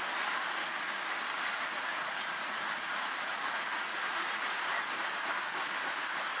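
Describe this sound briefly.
Loaded coal cars of a freight train rolling past, a steady, even noise of steel wheels running on the rails with no breaks.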